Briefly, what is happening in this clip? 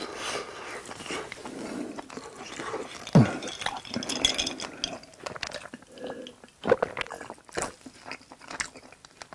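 Close-miked chewing of grilled grilling cheese: a run of wet mouth clicks and smacks.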